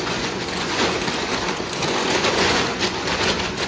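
Mini saltine crackers pouring out of their plastic sleeve into a zip-top plastic bag: a dense run of plastic crinkling and many small cracker clicks, loudest about two and a half seconds in.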